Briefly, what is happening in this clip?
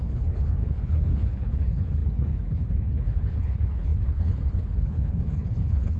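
Covered hopper cars of a freight grain train rolling past, a steady low rumble.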